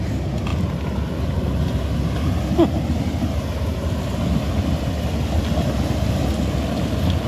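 Steady low rumbling noise with wind buffeting the microphone.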